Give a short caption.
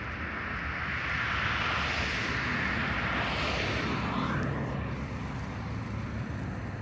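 Road traffic: cars driving past on a city street.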